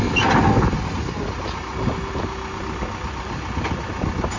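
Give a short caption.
JCB 3DX backhoe loader's diesel engine running steadily.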